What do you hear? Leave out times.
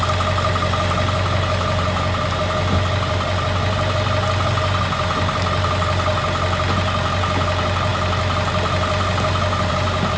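Ford F-350 pickup truck engine idling steadily, with a constant pitched hum over a low engine note.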